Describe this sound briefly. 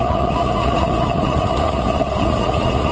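Mountain bike descending a gravel dirt track at speed: steady wind rushing over the microphone mixed with the tyres rumbling on the loose surface.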